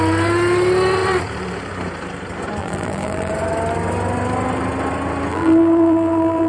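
Engine of a pre-1918 vintage open touring car pulling away, its pitch rising steadily as it accelerates. There is an abrupt change about one and a half seconds in, and the engine is loudest about six seconds in.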